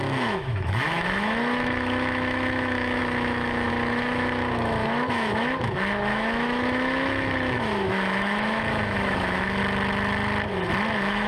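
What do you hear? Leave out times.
Open-header V8 of a demolition derby car, straight pipes sticking up through the hood, running loud and revving up and down over and over as the car drives and spins its tires.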